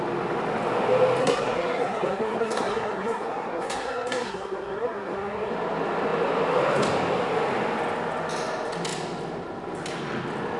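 BT CBE 2.0T electric three-wheel counterbalance forklift driving and turning: a steady motor hum that swells twice, with a string of sharp clicks and knocks.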